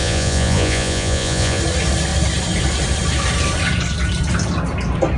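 Water running from a kitchen tap into a stainless steel sink, thinning out about four seconds in, followed by a few small knocks.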